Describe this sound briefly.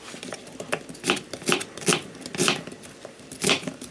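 Chef's knife slicing an onion on a plastic cutting board.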